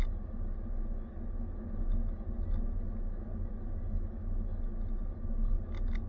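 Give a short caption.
Steady low rumble of a car's road and engine noise, picked up inside the cab by a dashboard camera while driving.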